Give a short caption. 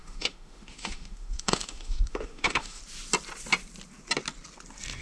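An irregular series of light knocks and clicks.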